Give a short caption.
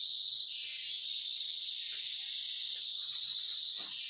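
Chorus of forest insects.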